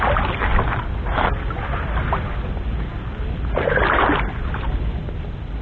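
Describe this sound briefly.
Pond water sloshing and splashing around a person wading belly-deep.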